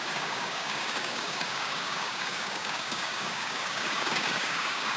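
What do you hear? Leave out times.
5-inch gauge live steam model of an LNER Peppercorn A1 locomotive on the move, heard from the riding car as a steady rushing noise with no distinct exhaust beats.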